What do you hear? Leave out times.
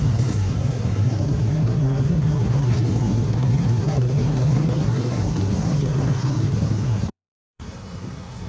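A loud, steady low rumble, of the kind that road traffic or a running engine makes.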